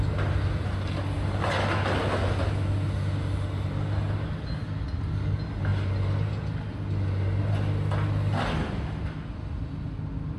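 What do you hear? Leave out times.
Heavy diesel demolition machinery running steadily, its engine note dropping and rising again several times. Four short noisy bursts break through.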